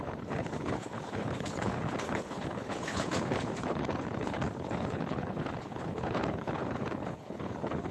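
Wind buffeting the phone's microphone over the running noise of a moving passenger train, recorded from its open doorway.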